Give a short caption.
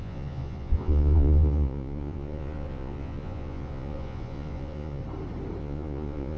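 Manly ferry's engines running steadily under way, with a constant hum and a low rumbling noise bed.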